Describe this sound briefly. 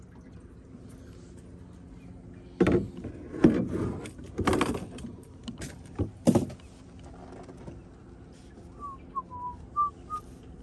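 Wooden paddle worked in the water beside a small skiff, each stroke a short loud splash.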